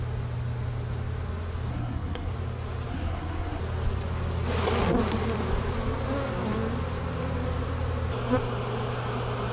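A swarm of honey bees buzzing steadily around a removed honeycomb as the bees are shaken off it into a cardboard box, with one sharp knock about five seconds in.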